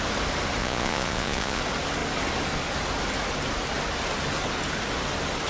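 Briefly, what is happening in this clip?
Steady rain falling.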